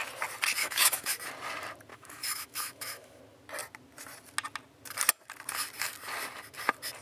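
Camera handling noise: hands gripping and moving the camera, with irregular rubbing and scraping strokes against its body.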